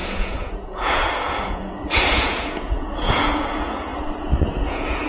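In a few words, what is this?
breathing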